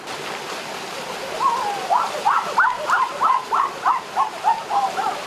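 Stream water running over rocks at a small waterfall, a steady hiss throughout. About one and a half seconds in, a person's voice lets out a rapid run of about a dozen short, high cries, about three a second, louder than the water.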